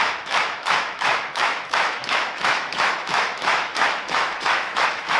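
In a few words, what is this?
crowd clapping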